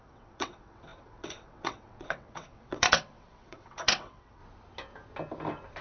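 Steel bolt, washer, wing nut and small plywood blocks being handled and fitted by hand: a string of irregular clicks and light knocks of metal and wood, with louder knocks about two and a half and three and a half seconds in and a short rattle near the end.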